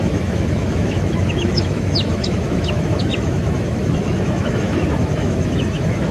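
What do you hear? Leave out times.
Distant jet engines of an Airbus A320-214 (CFM56-5B turbofans) running as a steady low rumble while the airliner lines up on the runway. Small birds chirp in short bursts over it.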